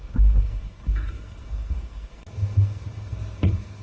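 Handling noise from hands working close to the microphone at a fly-tying vise: a few low bumps and rubs, and one sharp click near the end.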